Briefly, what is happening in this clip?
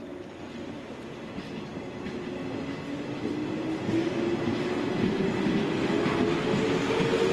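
Yellow JR West 115-series electric train, Okayama depot set A16, passing close by as it pulls away, with wheels clattering over the rail joints. Its traction motor hum rises in pitch as it gathers speed.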